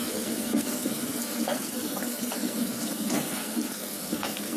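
Sausage slices sizzling in oil in a nonstick frying pan, with a spatula scraping through the pan and clicking against it four or five times as the slices are scooped out.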